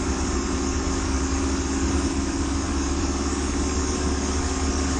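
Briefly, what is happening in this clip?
Dacia Duster driving off-road: steady engine and tyre rumble.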